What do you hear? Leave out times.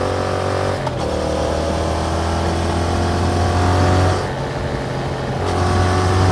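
A 2021 Yamaha MT-07's 689 cc parallel-twin engine on the move through its stock exhaust. The revs rise and fall again and again.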